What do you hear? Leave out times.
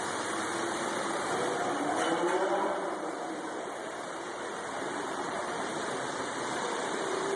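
Cars driving through a road tunnel, their engine notes rising and falling in pitch as they pass.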